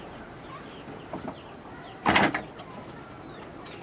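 Small birds chirping faintly and repeatedly in a rural yard, with one loud, short, rough burst of sound a little past halfway through.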